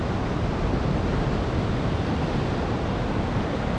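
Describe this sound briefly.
Heavy surf breaking on a rocky shore.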